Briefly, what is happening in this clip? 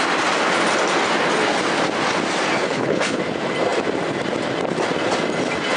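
Passenger train running along the track, heard from an open carriage window, with a steady rumble and many sharp clicks from the wheels over rail joints.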